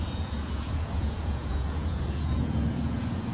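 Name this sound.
vehicle engine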